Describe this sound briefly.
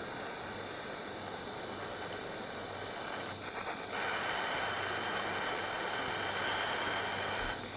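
Small gas torch burning with a steady hiss.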